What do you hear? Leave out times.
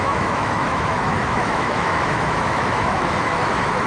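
Flash-flood torrent of muddy water rushing and cascading down a channel: a loud, steady rushing roar.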